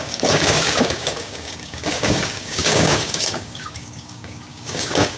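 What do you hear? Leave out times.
Crinkly fabric cat play tunnel rustling and crunching in irregular bursts as kittens scramble through and over it, with a few sharp clicks.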